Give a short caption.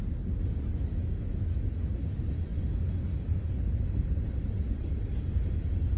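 Freight cars of a manifest freight train rolling past.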